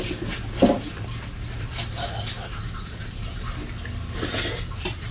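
A few short, sharp knocks and clicks, one right at the start and another about half a second in, with lighter ones near the end, over a faint steady low hum.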